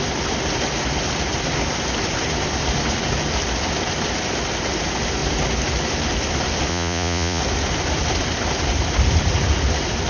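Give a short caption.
Rain falling steadily.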